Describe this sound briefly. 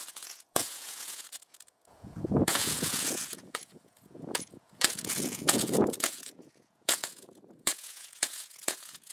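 High-current DC arcing from four lead-acid batteries in series, shorted through a copper rod onto a laptop's metal casing: a run of sharp cracks with longer crackling, sizzling bursts of arcing between them.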